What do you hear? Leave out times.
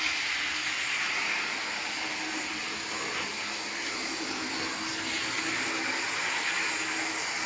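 H0-scale model train running on the layout, its small electric motor and wheels on the track giving a loud, steady whirring hiss.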